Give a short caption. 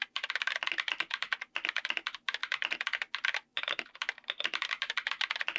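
Steady two-handed typing on a mechanical keyboard with Kailh Super Speed Silver linear switches, SA-profile ABS double-shot keycaps, an FR4 plate and an aluminium case: a rapid run of keystroke clacks broken by a few brief pauses.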